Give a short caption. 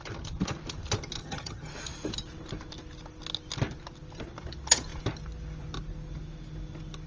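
Metal hand tools clicking and clinking irregularly, a ratchet and wrench working loose the two bolts that hold a wastegate actuator.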